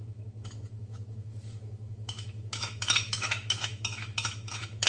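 A small ceramic bowl tapping and clinking against the rim of a ceramic mixing bowl and the wire whisk in it as chopped onion is knocked out into beaten eggs. There are a few light clinks, then a quick run of them, about three or four a second, over the last three seconds, with a steady low hum underneath.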